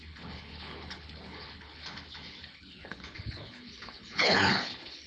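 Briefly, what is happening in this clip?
Pigs in a pen: two short, noisy squeals.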